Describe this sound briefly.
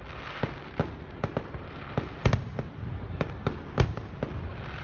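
Fireworks going off.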